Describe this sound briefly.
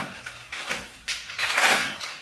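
Plastic food packaging rustling and crinkling in irregular bursts as it is handled and opened.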